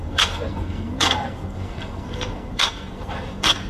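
Loaded barbells with bumper plates knocking on concrete during repeated power snatches, with a metallic clink from the bar and collars. There are four sharp knocks, each a second or so apart.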